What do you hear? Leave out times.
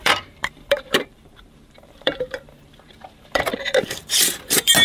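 Glass canning jars clinking against one another and against the aluminum pressure canner as they are loaded in, in scattered clusters of sharp clinks and knocks.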